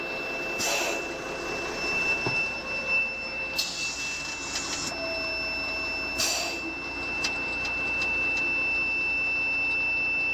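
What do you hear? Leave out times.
A steady high-pitched tone in the cab of a 1990 M931A2 military truck tractor, with a few sharp clicks and knocks.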